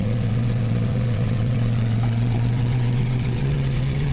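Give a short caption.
A vehicle's engine running under way.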